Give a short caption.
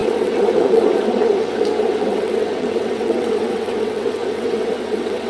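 A steady hum fills the room, with a few faint paper rustles as the pages of a large book are turned by hand.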